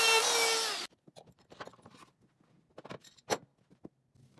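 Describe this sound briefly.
Compact wood router running at high speed and cutting a groove along the edge of a wooden threshold board for a J-hook interlocking threshold strip. It makes a steady high whine in two passes, with a few light knocks between them.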